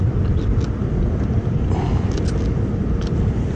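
Steady low outdoor rumble, with a few short, faint spritzes from the trigger pump spray bottle of fish-attractant scent being sprayed onto a soft-plastic tube jig.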